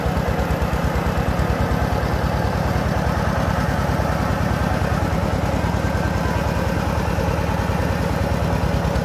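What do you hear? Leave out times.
Engine of a mobile rice-milling machine running steadily under load, driving the rice huller and polisher, with the whir of the milling machinery. The engine's firing makes a fast, even pulse that does not change.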